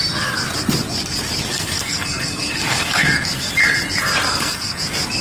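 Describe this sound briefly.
Forest ambience.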